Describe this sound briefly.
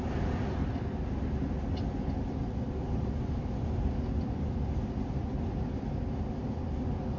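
Steady engine and tyre rumble inside a vehicle's cabin while cruising at highway speed.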